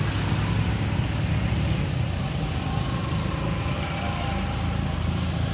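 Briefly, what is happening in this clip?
Steady low rumble of a motor vehicle engine running.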